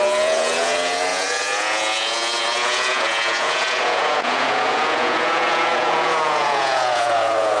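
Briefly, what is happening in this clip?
MotoGP racing motorcycles' four-cylinder engines at high revs, one after another braking into a slow corner and accelerating out of it. The revs drop through the downshifts.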